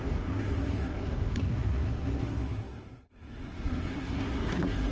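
Steady outdoor traffic hum, broken briefly at a cut. Near the end, two sharp clicks as a BMW X5's door handle is pulled and the door latch releases.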